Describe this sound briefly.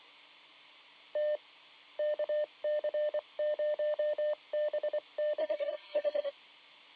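Ham radio repeater identifying itself in Morse code, a single high beep keyed in short and long elements, heard over a VHF FM radio with background hiss.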